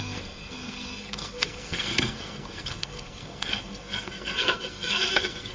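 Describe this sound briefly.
Handling noise: irregular rubbing and scraping in short bursts, with a few light clicks.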